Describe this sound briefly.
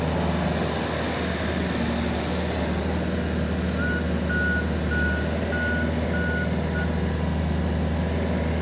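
Bobcat S650 skid-steer loader's diesel engine running steadily as the machine drives about, its revs shifting slightly now and then.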